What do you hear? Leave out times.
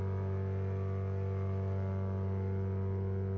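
Paramotor engine and propeller running at a steady cruise throttle in flight, a constant drone that never changes pitch.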